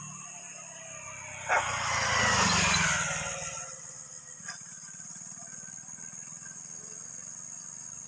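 A motorcycle passes close by, its engine sound swelling and fading away over about two seconds, with a single sharp dog bark just as it approaches. Insects chirp steadily in the background.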